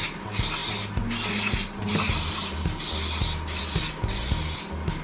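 Aerosol olive oil cooking spray hissing from the can in a run of short bursts, about one a second, greasing the cups of a muffin tin.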